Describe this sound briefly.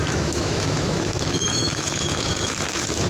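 Dense rustling and crackling from a hand tossing and mixing shredded raw potato with gram flour in a steel bowl, with crinkling from the flour's plastic packet as flour is added.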